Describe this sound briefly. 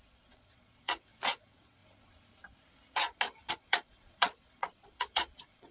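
A knife and spatula clicking and tapping against a metal frying pan as a lump of butter is scraped in and spread.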